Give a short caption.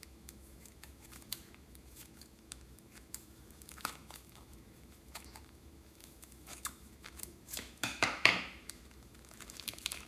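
Plastic piping bag crinkling and tearing as it is peeled off a mass of soft slime.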